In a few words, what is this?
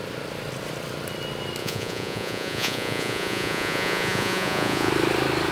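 engine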